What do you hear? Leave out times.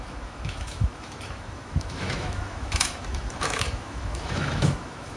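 Small handling sounds on a desk: scattered clicks, light knocks and short rustles of paper as papers and a pen are picked up and moved.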